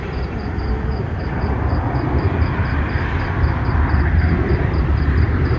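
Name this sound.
cricket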